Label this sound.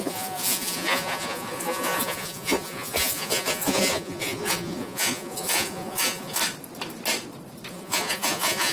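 geese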